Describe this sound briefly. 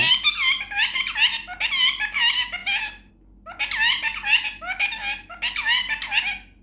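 Indian ringneck parakeet chattering in a high, squeaky imitation of speech, in three long runs of quick warbling babble with short pauses between them.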